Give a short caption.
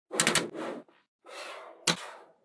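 Small magnetic balls clicking and snapping together in quick sharp clicks.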